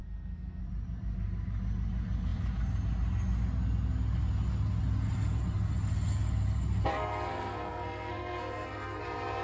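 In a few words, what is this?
freight train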